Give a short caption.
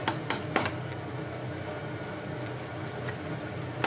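A metal spoon clinking and scraping against a glass bowl while stirring and mashing a thick avocado tartar sauce, in bursts of rapid clicks with short pauses between.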